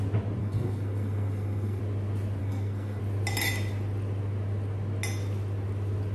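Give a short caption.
Metal spoon, fork and cooking pot clinking and knocking against a ceramic bowl as noodles are shaken out and mixed.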